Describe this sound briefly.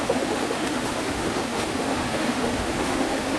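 Mountain stream running steadily over rocks, an even rushing of water.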